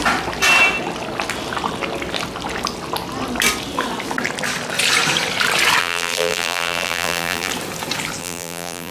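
Cooked mutton curry being taken off and poured out of the cooking pot: liquid sloshing and pouring, with a few sharp knocks of metal utensils. The pouring is loudest from about four and a half to seven and a half seconds in, then fades.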